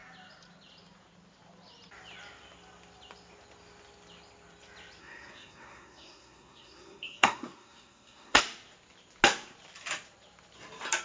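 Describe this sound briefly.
A rapid, repeated high chirping, with some bird calls among it.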